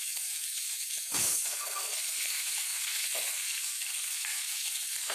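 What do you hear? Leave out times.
Small onions sizzling steadily in hot oil in a stainless steel pan.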